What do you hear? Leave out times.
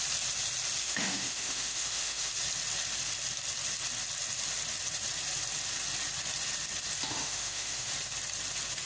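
Tomato, onion and ginger-garlic masala sizzling in oil in a metal pot as the tomatoes cook down, with a ladle stirring and scraping the pot now and then.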